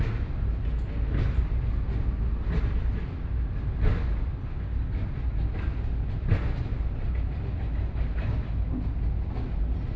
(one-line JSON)
{"title": "Taoyuan, Taiwan - Construction noise", "date": "2013-09-11 11:37:00", "description": "Construction noise, Zoom H4n+ Soundman OKM II", "latitude": "24.99", "longitude": "121.31", "altitude": "99", "timezone": "Asia/Taipei"}